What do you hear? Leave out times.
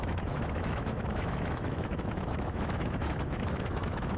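Steady rumbling wind noise on the microphone of a camera mounted outside a Chevrolet Camaro beside its front wheel, with the car's running noise under it as it rolls away from a stop onto the track.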